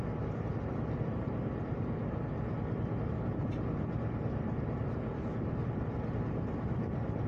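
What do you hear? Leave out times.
Steady low drone of a ship's engine running.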